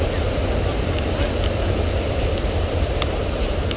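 Wind rumbling on the camera microphone as a steady, low buffeting noise, with a couple of faint sharp ticks near the end.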